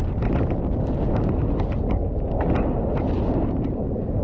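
Mountain bike ridden down a rough, wet trail: wind buffeting the camera microphone as a steady low rumble, with the bike clattering in frequent short, irregular knocks over the bumps.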